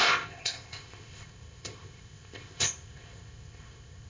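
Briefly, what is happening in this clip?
Workshop sounds of metal parts being handled: a few sharp metallic clicks and knocks.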